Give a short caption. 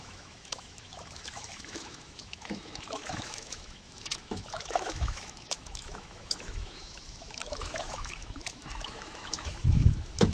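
Kayak being paddled: water swishing with the paddle strokes over a steady wash of noise, with irregular low thumps against the boat.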